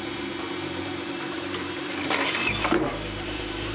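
A can of cola is released inside a homemade wooden vending machine: a short rattle a little over two seconds in, then a single loud knock as it drops into the dispensing tray. A steady hum runs underneath.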